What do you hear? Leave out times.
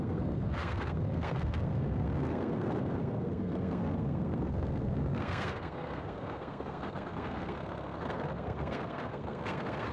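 Wind buffeting the microphone on a moving motor scooter: a loud, steady rush, with the scooter's engine and road noise underneath.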